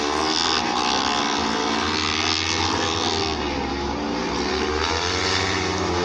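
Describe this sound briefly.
Racing buggy engines on a dirt autocross track, running hard with the pitch rising and falling as the drivers work the throttle through the corners.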